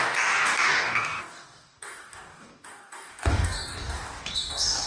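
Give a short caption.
Table tennis ball ticking sharply off the table and bats.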